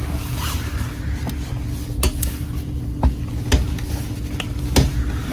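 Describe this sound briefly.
Cabin sound of a DB class 612 diesel multiple unit: a steady low rumble with a steady drone from the diesel running.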